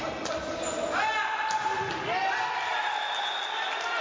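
Futsal game play on a wooden hall floor: the ball being kicked and thudding, shoes squeaking and players calling out, all echoing in a large sports hall.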